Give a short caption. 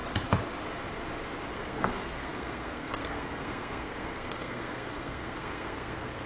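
Computer mouse and keyboard clicks over faint room tone.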